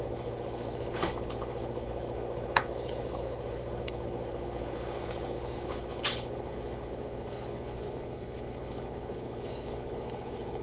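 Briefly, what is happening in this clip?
Ribbed metal fiberglass consolidator roller worked back and forth over wet resin and glass cloth, giving scattered small clicks and crackles, over a steady mechanical hum.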